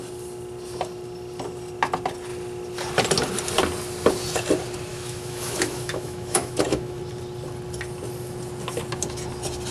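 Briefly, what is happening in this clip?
The plastic EVAP canister vent solenoid assembly being fitted back into place under the car by hand: scattered clicks, knocks and rubs of plastic against metal.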